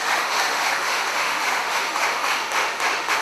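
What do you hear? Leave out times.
A congregation applauding, many overlapping hand claps.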